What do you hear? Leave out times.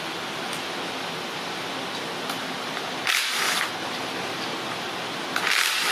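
Cordless impact driver running out the bolts of the 2.4 MultiAir engine's solenoid plate, in three short bursts.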